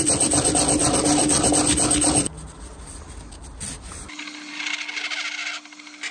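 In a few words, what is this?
rubbing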